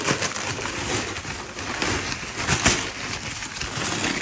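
Paper wrapping rustling and crinkling as it is torn open and pulled off a boxed appliance, with a sharper crackle about three seconds in.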